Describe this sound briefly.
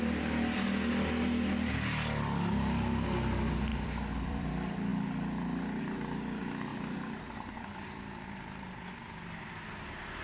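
Street traffic on a wet road: motor vehicles passing one at a time.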